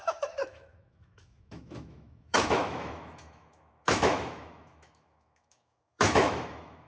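AR-15-style rifle firing three single shots, spaced about one and a half to two seconds apart, each followed by a fading echo.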